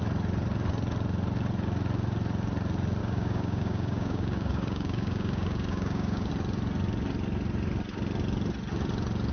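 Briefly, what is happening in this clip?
Wheel Horse garden tractor engine running steadily while under way along a trail, heard up close from the driver's seat.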